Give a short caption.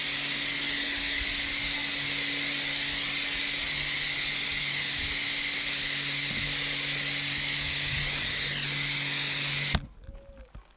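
Kärcher K4 pressure washer running and spraying through a snow foam lance: a loud, steady hiss of spray over the motor's hum.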